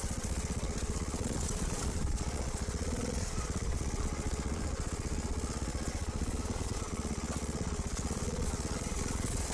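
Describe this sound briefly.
Trials motorcycle engine running at low revs on a steep descent, with several brief rises in revs, and the tyres crunching over dry leaves and twigs.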